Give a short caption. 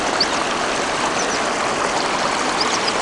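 A mountain stream rushing steadily over rocks, with short high chirps now and then and a few low bumps.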